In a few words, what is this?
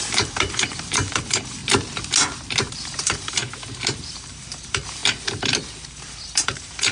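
jack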